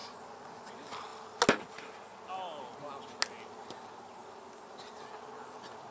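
Sharp knocks of ball play, a loud double click about one and a half seconds in and a single crack about three and a half seconds in, over a steady buzzing drone like an insect.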